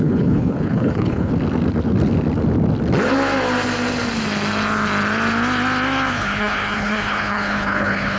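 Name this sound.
motorcycle engine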